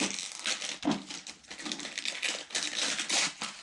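Gift-wrapping paper being torn open and crumpled by hand: an irregular run of crinkling rustles and rips.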